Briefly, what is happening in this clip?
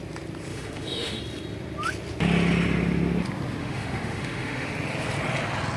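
A motor vehicle passing close by.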